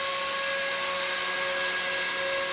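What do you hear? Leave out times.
Electric motor and ducted plastic propeller of a small RC hovercraft whining steadily at a constant pitch, with a rush of air.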